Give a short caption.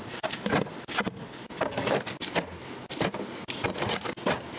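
Tins and small cartons being set down and slid into plastic organizer bins.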